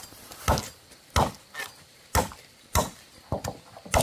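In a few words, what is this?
chopping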